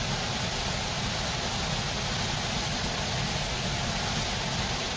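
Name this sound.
river rapids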